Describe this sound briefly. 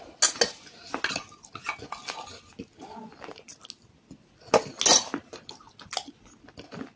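Chewing and swallowing a thick white paste, broken by sharp clinks of a stainless-steel spoon and bowl against a steel plate.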